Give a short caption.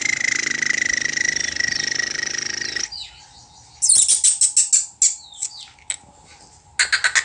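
Black francolin calling: groups of loud, harsh, grating notes in quick succession.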